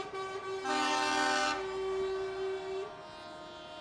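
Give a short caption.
Several truck horns blowing long, overlapping multi-note chords as a convoy of trucks passes. One note is held through most of it while others start and stop.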